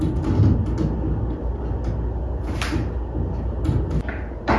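Vertical window blinds being drawn open: soft plastic clicks and knocks, with a sharper clack near the middle and another near the end, over a low steady room hum.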